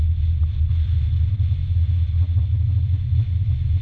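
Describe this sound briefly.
Strong wind buffeting the microphone in a loud, steady low rumble. The faint hiss of the sea rushing past the hull of a large sailing yacht running before a 30-knot wind sits above it.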